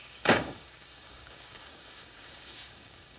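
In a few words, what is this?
door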